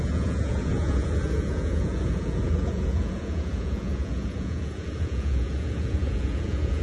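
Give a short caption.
Bulldozer's diesel engine running steadily with a deep drone.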